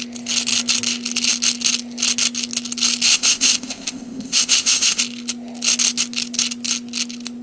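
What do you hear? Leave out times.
Balls of a Hungarian Rings puzzle clicking and rattling as its rings are rotated, in bursts of rapid clicks with short pauses between them.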